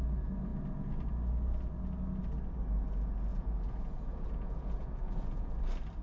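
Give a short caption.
Low running rumble of a Solaris Urbino 12 city bus heard from inside, with rattles from the body.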